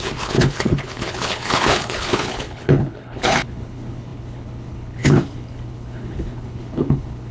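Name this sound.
plastic wrap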